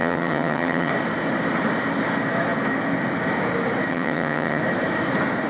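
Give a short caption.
Diesel shunting locomotive moving slowly with a train of goods wagons: a steady mix of engine and wheel noise with a thin, steady high whine over it.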